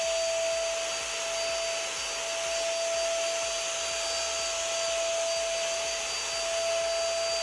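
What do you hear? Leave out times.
VIVREAL 400 W electric HVLP paint sprayer running steadily while it sprays paint onto a wall: a constant whine from its motor-driven blower over a rush of air.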